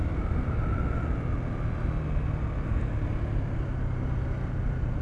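Manual-clutch motorcycle engine running steadily while the bike is ridden.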